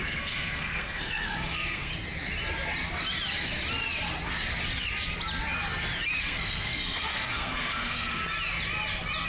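Many birds chirping and squawking together, a dense chorus of short overlapping calls that rise and fall in pitch.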